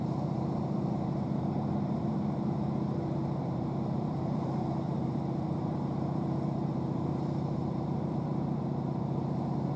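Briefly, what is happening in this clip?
MAN D2876 inline-six diesel engine slung under the Class 769 coach running steadily under power, with constant wheel and rail noise of the moving train.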